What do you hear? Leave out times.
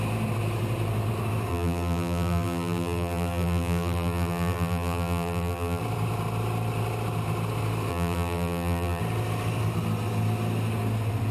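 1996 Mercury 40 hp outboard motor running in a test tank, its propeller churning the water.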